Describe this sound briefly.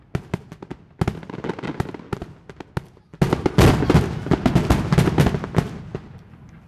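Fireworks display: aerial shells bursting in a quick, irregular series of sharp bangs.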